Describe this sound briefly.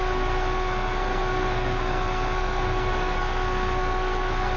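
Truck engine running with the side-tipper's hydraulics engaged, giving a steady whine over a low rumble as the front trailer tips its load of raw sugar.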